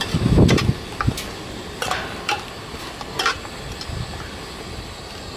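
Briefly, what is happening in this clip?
Metal ladle stirring a thick chicken and vegetable curry in a stainless steel pot: irregular clinks, scrapes and knocks of the ladle against the pot, over a steady hiss.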